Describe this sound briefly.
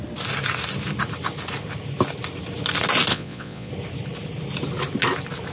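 VELCRO Brand Easy Hang hook-and-loop straps being pulled apart by hand.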